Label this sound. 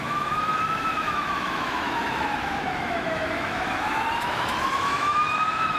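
ambulance siren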